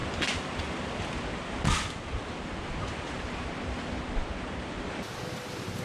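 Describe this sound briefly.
Three sharp cracks over a steady hiss.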